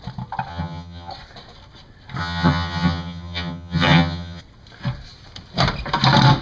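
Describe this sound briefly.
Composite intake manifold for a 4.7 L V8 being handled and seated onto the cylinder heads: irregular knocks, clunks and rattles of plastic against the engine and hoses, with a few louder thumps.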